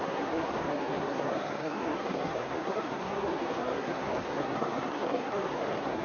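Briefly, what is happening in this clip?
Forest river flowing: a steady, even rush of water.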